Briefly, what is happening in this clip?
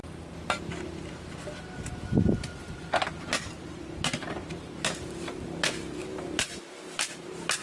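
Hatchet chopping dry branches into firewood.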